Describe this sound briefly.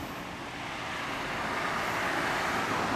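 Street traffic.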